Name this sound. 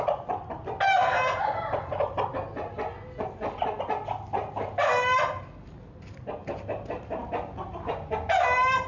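chicken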